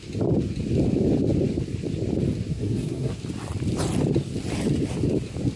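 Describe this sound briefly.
Wind buffeting the microphone in uneven gusts.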